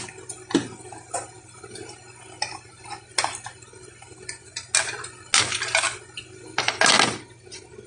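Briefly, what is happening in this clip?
Scattered sharp clicks and knocks of a Daisy Power Line 1200 CO2 pistol's parts being handled and worked loose by hand during disassembly.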